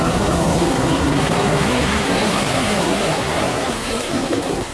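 Strong wind blowing across the microphone, mixed with surf on a shingle beach: a steady rushing noise that eases slightly a little after three and a half seconds in.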